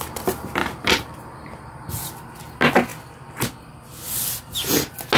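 Tarot cards being gathered up off a table by hand: a few sharp clicks and taps of the cards against the tabletop and each other, with brief soft swishes of cards sliding.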